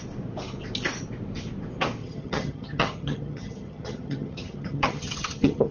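Close-up mouth sounds of eating butter-toasted French bread: irregular crunches and wet smacks while chewing, a few of them sharper.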